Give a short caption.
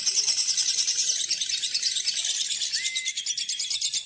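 Kepo lovebird singing a long, unbroken chatter of rapid high-pitched notes that swells louder in several stretches.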